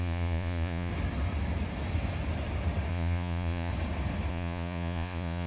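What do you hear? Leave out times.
Union Pacific mixed freight train's railcars, tank cars and covered hoppers, rolling past at close range: the steady noise of steel wheels running on the rails, with no locomotive in the sound.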